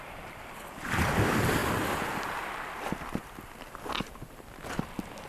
Walking on Shingle, Thorpeness, Suffolk, UK - Shingle
Walking on the shingle beach as close as I can to the water's edge. The two lavaliers are suspended by hand just above my feet to get the best sound.
MixPre 3 with 2 x Beyer Lavaliers.